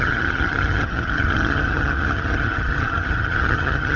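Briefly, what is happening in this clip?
Yamaha Raptor 700 quad's single-cylinder engine running hard under way, its pitch shifting up and down with the throttle, with wind buffeting the microphone.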